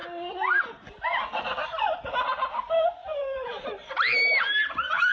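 Young children giggling and squealing, with babbling, and loud high-pitched squeals from about four seconds in.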